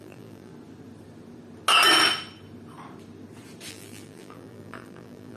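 Empty Nocilla glass drinking glasses clinking together once about one and a half seconds in, a sharp glass-on-glass chink with a short bright ring. A couple of faint light taps follow.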